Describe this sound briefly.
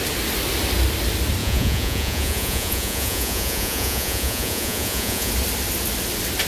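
Derecho storm: high wind and heavy driving rain make a steady, loud rush of noise with no let-up.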